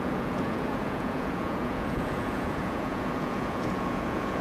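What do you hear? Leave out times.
Class 146 electric locomotive hauling double-deck coaches as it approaches over the station tracks: a steady low rumble with a faint, thin, steady whine above it.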